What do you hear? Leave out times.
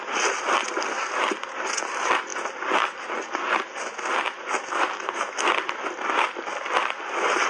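Close-miked crunching of refrozen shaved ice bitten and chewed in big mouthfuls: a rapid, uneven run of crisp crunches.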